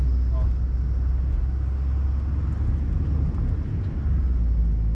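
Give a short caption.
Steady low engine and road rumble heard inside a small car's cabin while it drives slowly along a winding road.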